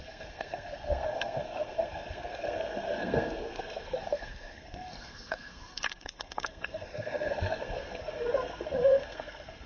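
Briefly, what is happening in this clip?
Swimming-pool water churning and bubbling, heard muffled from underwater as a child splashes and kicks.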